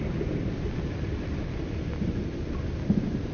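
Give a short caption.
The radial engines of a four-engined Martin M-130 Clipper flying boat droning as it flies past, on an old, hissy film soundtrack.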